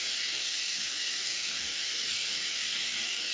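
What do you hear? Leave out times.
River water rushing over rocks in shallow rapids, a steady hiss.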